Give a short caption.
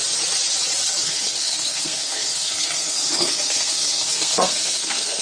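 Chicken legs frying in vegetable oil in a pan, a steady high sizzle.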